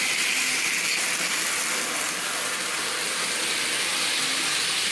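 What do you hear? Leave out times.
N-scale model freight train running on the layout track.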